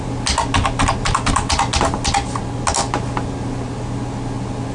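Computer keyboard typing: a quick run of keystrokes over about three seconds as a password is entered at a login prompt, ending with one louder key press.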